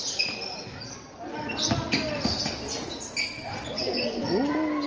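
A basketball bouncing on a hard indoor court during play, with scattered sharp knocks, and voices calling out over it in the second half.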